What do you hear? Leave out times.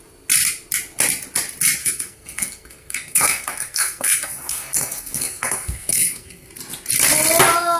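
Small plastic toys clicking, knocking and scraping on a hard tiled floor in irregular bursts.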